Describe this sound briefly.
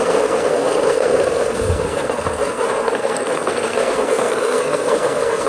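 Plastic toy police car pushed by hand over rough concrete, its wheels making a steady grinding rumble.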